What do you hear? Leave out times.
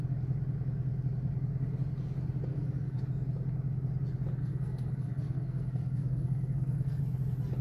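Car driving over a bumpy road, heard from inside the cabin: a steady low engine and road hum with a few faint knocks and rattles from the bouncing.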